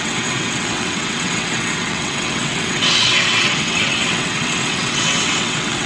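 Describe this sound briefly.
FMC B-501 brake lathe running steadily with a brake rotor mounted, a constant machine hum.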